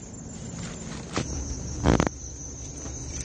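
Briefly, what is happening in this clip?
Rustling and handling of a mesh fish net with fish in it on dry grass.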